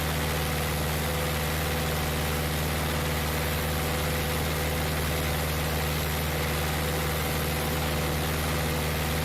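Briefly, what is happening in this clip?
Case IH 845 tractor's diesel engine running steadily while working the soil, a loud constant drone with a deep hum.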